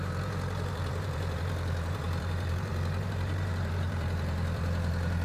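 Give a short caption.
John Deere 450 crawler dozer's diesel engine idling steadily.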